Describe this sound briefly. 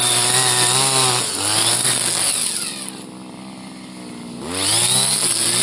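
Backpack brush cutter's small engine running at high revs, its pitch rising and falling as the cutting head is swung through tall grass.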